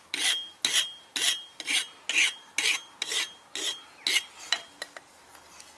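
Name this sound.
file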